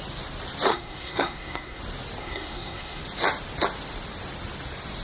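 Recording hiss with a faint high whine, broken by short, sharp clicks or knocks: two about a second in, two more about three and a half seconds in, and a couple of fainter ones between.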